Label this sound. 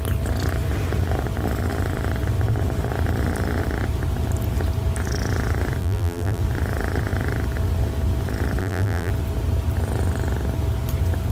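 cat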